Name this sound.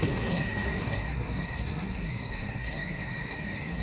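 background noise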